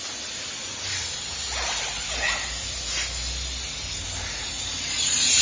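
A hand handling a cast-iron water-meter box lid: faint rubbing and scraping over a steady hiss, the noise growing louder near the end.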